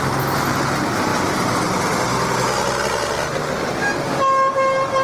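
Ford farm tractor's engine running as it drives past, then vehicle horns honking in a few short toots from about four seconds in.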